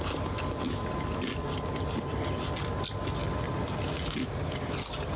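A person chewing and eating close to the microphone, with small clicks and scrapes from dipping bread into a glass jar. Underneath runs a steady low hum and a faint, steady high tone.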